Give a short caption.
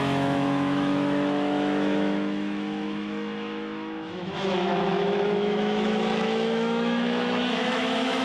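Classic racing cars at full throttle, one after another, engines revving high.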